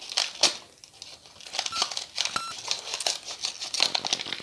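Plastic-foil snack packet crinkling in the hands as it is cut open with scissors: a run of irregular crackles and snips.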